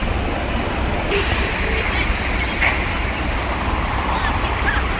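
Steady outdoor street noise of road traffic, with wind rumbling on the microphone.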